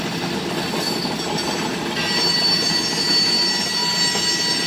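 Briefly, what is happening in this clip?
Freight train of tank cars rolling past with a steady rumble of wheels on rail.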